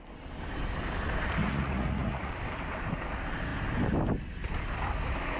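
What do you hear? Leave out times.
Wind buffeting an action camera's microphone together with mountain-bike tyres rolling over loose dirt and rock on a fast downhill run.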